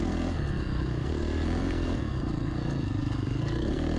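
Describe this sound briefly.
Enduro dirt bike engine running hard, its revs rising and falling continuously as the throttle is worked.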